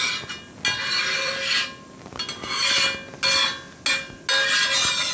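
A metal slotted spatula scraping across the bottom of a cast iron crepe pan, spreading melted butter, in about five back-and-forth strokes with short pauses between them.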